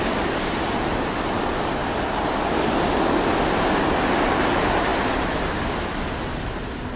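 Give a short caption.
Ocean surf.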